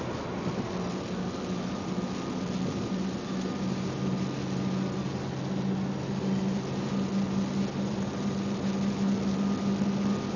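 Vehicle engine running with a steady low hum over tyre noise on a wet road, heard from inside the cabin, growing slowly louder.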